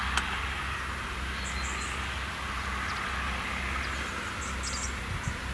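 Tractor engine running steadily under load while pulling a three-furrow plough through the soil, with a few faint high chirps now and then.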